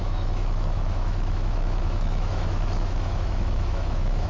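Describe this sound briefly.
Non-air-conditioned double-decker bus's diesel engine running with a steady low rumble as it drives along a wet road, heard from the upper deck.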